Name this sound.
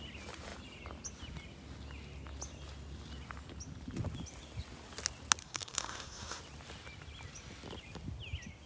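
bumblebee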